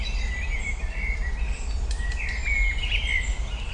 Königsheide, Berlin - forest ambience at the pond
11:00 drone, frogs, voices, fluttering wings, woodpecker
Deutschland, 23 May 2020